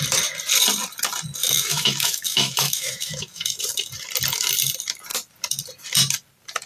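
Clear plastic bag crinkling as small bone beads are shaken out of it, the beads rattling and clicking against each other and onto a dish in a run of many light clicks.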